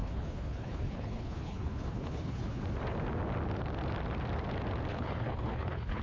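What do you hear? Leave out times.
Wind buffeting the microphone of a tandem skydiver's camera during the descent under an open parachute.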